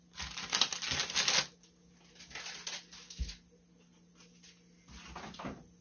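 Rustling and crinkling of craft materials handled on a table. The loudest stretch lasts about a second and a half near the start, then there are quieter rustles and a soft thump about three seconds in.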